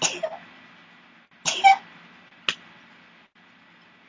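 A woman sneezing twice in a run of sneezes, the second one louder, followed by a short sharp click.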